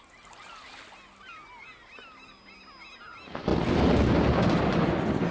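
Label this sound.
birds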